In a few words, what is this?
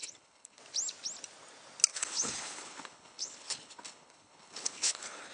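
metal clink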